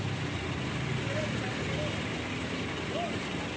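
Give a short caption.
Busy street noise: a steady running vehicle engine and traffic, with faint voices in the background.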